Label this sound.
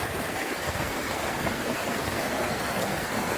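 rain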